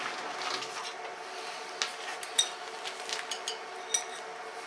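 Kinchrome portable air compressor running with a steady hum, under test to see whether it builds pressure. A few sharp metallic clicks and clinks sound over it from about two seconds in.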